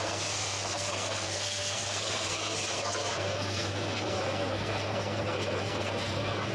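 Workshop dust extractor running steadily with a low hum and rushing air as its hose vacuums dust from a wall. The hiss of the air changes tone about halfway through as the nozzle moves.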